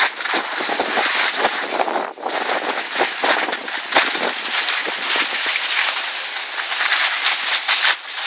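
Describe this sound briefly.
Skis sliding and scraping over hard-packed groomed snow, a loud steady rasp full of small crackles, with wind buffeting the microphone.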